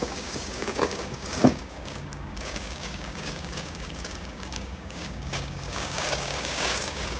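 Clear plastic bag crinkling and rustling as it is handled, with a sharp click about one and a half seconds in.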